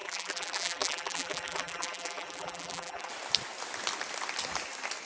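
Audience applauding: steady clapping from a large crowd.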